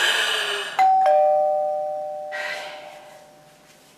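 A doorbell chimes a two-note ding-dong about a second in, a higher note then a lower one, both ringing out and fading over a couple of seconds. Before it, the tail of a woman's scream trails off.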